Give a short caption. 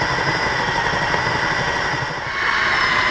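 Cordless drill running steadily, its motor whining as it bores a 3/4-inch hole through the wooden side board of a raised garden bed.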